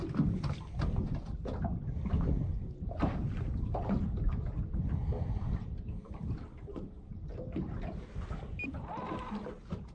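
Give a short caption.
Small waves lapping and slapping against the hull of a small fishing boat, with uneven wind rumble on the microphone and an occasional knock against the boat.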